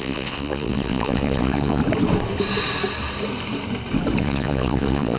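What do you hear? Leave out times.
Scuba diver breathing through a regulator underwater: a short hissing inhale.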